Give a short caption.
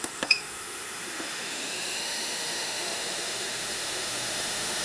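Quick 861 Pro hot-air rework station.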